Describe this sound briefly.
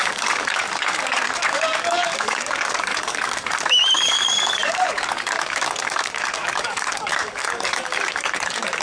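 Crowd applauding.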